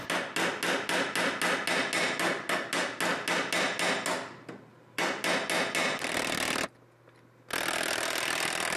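Small ball-peen hammer making rapid light taps on 1/16-inch steel pins, about four or five taps a second, peening the pins over to rivet a knife's handle butt piece in place. The taps fade after about four seconds, pick up again briefly, then give way to two stretches of steady hiss.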